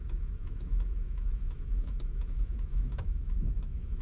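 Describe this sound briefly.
Car driving on the road: a steady low rumble of tyres and engine, with a few short swells of hiss here and there.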